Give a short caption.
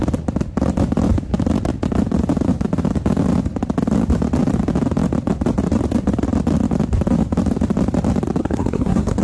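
Daytime aerial fireworks shells bursting overhead.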